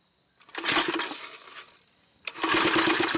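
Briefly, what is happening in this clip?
Small unmuffled piston-valve gasoline engine being pull-started over and over.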